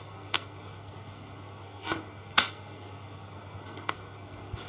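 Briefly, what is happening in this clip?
Small clear plastic cases being handled and set down on a tabletop: a scattering of light clicks and taps.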